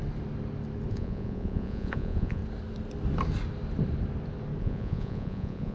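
Steady low outdoor rumble with a constant hum under it, and a few light clicks and taps from hands working a hook out of a small California scorpionfish's mouth.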